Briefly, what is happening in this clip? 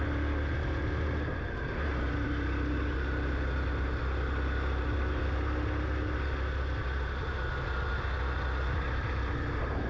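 A motor vehicle driving: engine and road noise with a strong low rumble and a steady hum.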